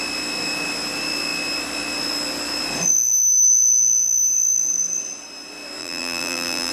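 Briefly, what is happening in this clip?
Steady running noise of a Rüsch RDU302-600 automatic beam drilling and sawing line, with a constant hum and several steady high whining tones.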